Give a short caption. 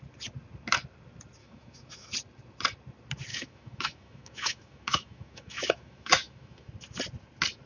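Stack of Bowman baseball trading cards being flipped through by hand, each card flicked off the stack with a faint, sharp snap.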